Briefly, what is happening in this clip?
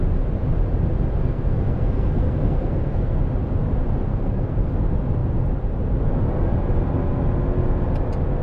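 Cabin noise of a Jaguar F-Type R's supercharged V8 at very high Autobahn speed, a steady loud rush of wind and tyre roar with the engine underneath.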